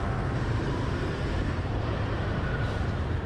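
Steady low motorbike engine drone with road and traffic noise.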